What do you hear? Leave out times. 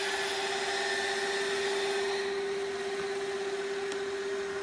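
Hot-glue profile wrapping machine running.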